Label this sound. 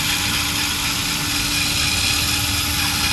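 electric toy motor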